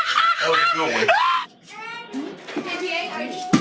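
People's voices and laughter with no clear words. The sound drops off abruptly about 1.5 s in, then fainter voices return.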